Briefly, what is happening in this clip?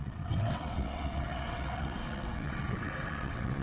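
Kubota rice combine harvesters' diesel engines running while working across soft, muddy paddy ground.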